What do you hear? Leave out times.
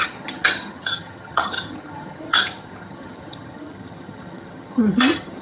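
Metal fork and spoon clinking against ceramic plates while eating, about a dozen sharp, irregularly spaced clinks.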